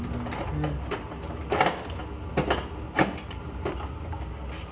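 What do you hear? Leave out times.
Power supply cables and their plastic connectors being pulled and pushed through a steel PC case: scattered clicks, ticks and knocks.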